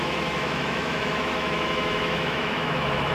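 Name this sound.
tractor engine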